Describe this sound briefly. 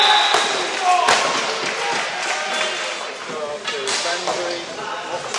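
Indoor hockey being played in a sports hall: sharp knocks of sticks on the ball and the ball striking hard surfaces, echoing, with players' shouts.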